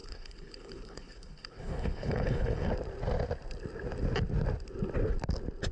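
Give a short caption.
Water heard through a submerged camera at the surface: a muffled wash with scattered sharp clicks.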